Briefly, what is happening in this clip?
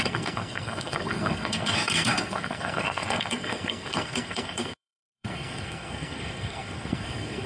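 A metal spatula clicking and scraping against an aluminium kadai while kofta curry is stirred: a run of sharp, irregular clicks. After a short break the clicks stop and a faint, steady hiss of simmering curry is left.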